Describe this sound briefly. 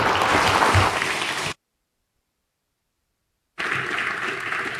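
Audience applauding steadily.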